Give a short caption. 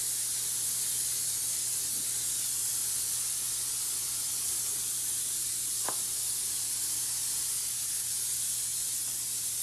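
Paint spray gun spraying soundproofing paint onto a wall.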